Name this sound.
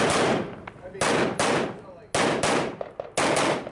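pistol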